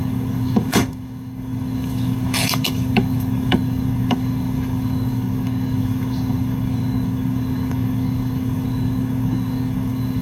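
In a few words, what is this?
desoldering pump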